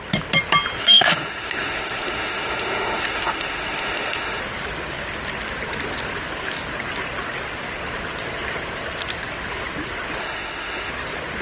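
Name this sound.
knife chopping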